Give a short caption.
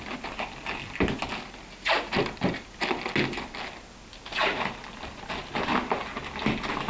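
A roll of white tape being pulled off and torn into strips, and pressed down onto paper wrapping, in irregular rips, rustles and taps.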